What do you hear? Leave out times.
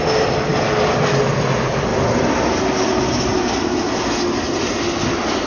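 Fokker 70 jet on landing approach, its twin rear-mounted Rolls-Royce Tay turbofans running with a steady rushing noise and high whining fan tones. The whine sinks slowly in pitch as the jet passes.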